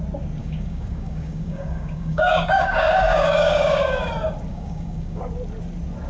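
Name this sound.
rooster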